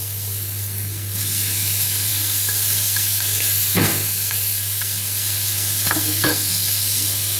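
Oil sizzling in an aluminium wok as minced garlic, lemongrass and chili stir-fry and cut straw mushrooms are tipped in; the sizzle grows louder about a second in. A few sharp clacks against the pan, one about halfway and two close together near the end, as the food is stirred with wooden chopsticks.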